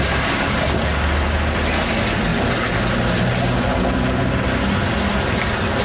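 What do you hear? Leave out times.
Busy street traffic: cars and a van driving past close by, engines and tyres running steadily, with trams rolling slowly through the junction behind them.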